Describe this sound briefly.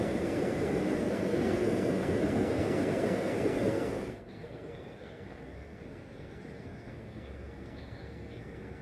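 Canal water rushing through the gap left by a partly removed temporary dam: a steady, loud rushing noise in two long stretches that cut in and out abruptly, with quieter background between.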